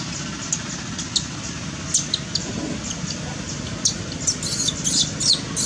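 Baby long-tailed macaque's high-pitched squeaks: short and scattered at first, then coming thick and fast over the last two seconds, over a steady low hum.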